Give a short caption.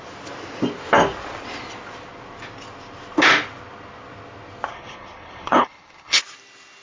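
Brief knocks and clinks as a steel knife blank made from an old file and burl birch handle scales are handled and set down on a workbench: three sharp knocks.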